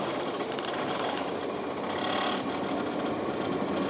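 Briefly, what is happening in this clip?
City bus running on the road, heard from inside the cabin: steady engine and road noise.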